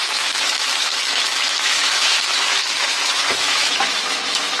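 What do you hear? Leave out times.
Beef steak sizzling in hot oil in an iron frying pan.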